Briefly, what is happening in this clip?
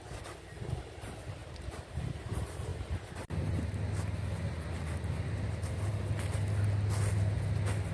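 Outdoor ambience with irregular rumbling of wind on the microphone and scattered light knocks.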